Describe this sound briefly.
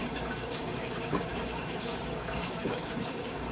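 Microwave oven running with a steady hum, heard through computer speakers, with occasional sharp pops and small crackles from the chocolate-covered cherries heating inside.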